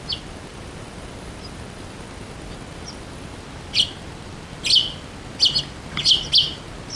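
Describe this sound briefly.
House finch nestlings begging with rapid, high, insistent chirps as a parent comes to the nest to feed them. A few faint chirps come first.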